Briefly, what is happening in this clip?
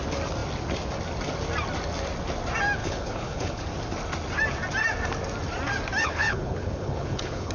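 Canada geese honking: scattered single honks.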